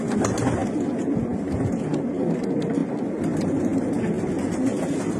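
Domestic pigeons cooing in a steady low drone, with scattered light clicks.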